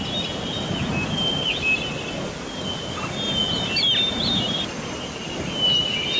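Outdoor ambience with birds chirping: a steady low background noise with short, high chirps scattered through it, a little busier about three and a half seconds in.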